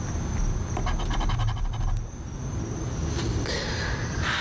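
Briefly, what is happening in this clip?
A metal coin scratching the latex coating off a scratch-off lottery ticket, in several bursts of quick rapid strokes with short pauses between.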